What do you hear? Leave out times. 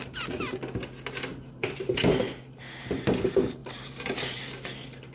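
Irregular taps, knocks and rubbing from handling near a tiled floor, hand and phone moving while grabbing at a loose cricket.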